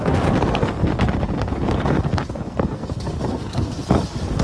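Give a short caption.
Typhoon-force wind gusting hard and buffeting the microphone, a loud, continuous rushing with sharp gusty jolts.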